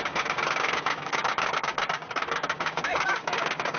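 Wooden roller coaster train rattling along its track, with riders' voices over it.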